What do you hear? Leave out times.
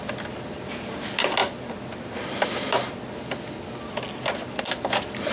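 Scattered, irregular small clicks and taps of plastic connectors and metal parts as gloved hands handle a projector's mainboard and its wiring connectors.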